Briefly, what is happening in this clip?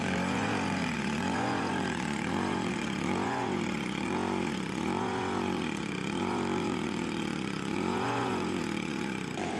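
A 150cc ATV engine is held at high revs as the quad churns through mud.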